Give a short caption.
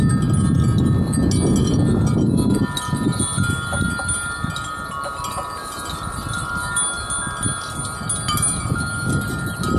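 Wind chimes ringing in the breeze.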